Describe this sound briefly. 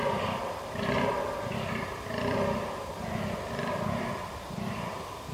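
Fallow deer buck groaning in the rut.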